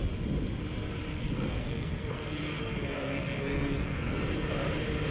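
Small 450-size electric motor of an E-flite Mini Pulse XT RC plane running steadily as the plane taxis across the grass, under a low rumble of wind on the microphone.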